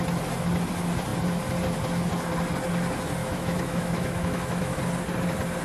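Kubota DC105 rice combine harvester running steadily, its engine giving a low, slightly pulsing hum under a steady mechanical noise.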